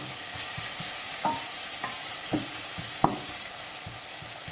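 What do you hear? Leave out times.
Sliced onions frying in olive oil in a metal pot, a steady sizzle, while a wooden spoon stirs them and knocks against the pot at irregular moments.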